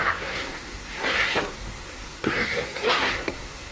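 A hand rubbing and pressing a crumbly flour-and-fat mixture against the side of a plastic mixing bowl with the fingertips, making four short scraping rustles about a second apart, with a couple of light knocks on the bowl near the middle. The flour is being worked in without kneading.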